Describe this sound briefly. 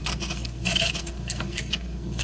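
Irregular light clicks and taps of a kitchen knife on a wooden cutting board while bell peppers are trimmed and cut, with the pepper pieces being handled, over a faint steady hum.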